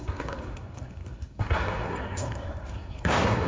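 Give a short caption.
Shotgun shots fired at clay targets.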